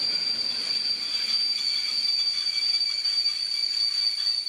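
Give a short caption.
PKP Intercity passenger train hauled by an EP09 electric locomotive coming in alongside the platform.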